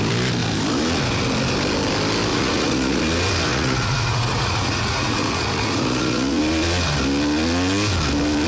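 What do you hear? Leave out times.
Quad bike (ATV) engine heard from on board while riding a rough dirt trail.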